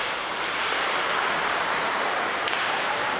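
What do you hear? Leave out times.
Ice hockey play on a rink: a steady loud hiss of skates on the ice and arena noise.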